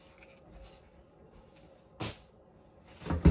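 A short sharp click about two seconds in, then a louder knock and clatter near the end: kitchen items, a cupboard door or the phone, handled at the counter.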